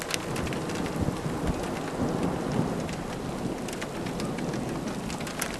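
Rain falling during a thunderstorm: a steady hiss with many scattered sharp drop hits, over a low rumble.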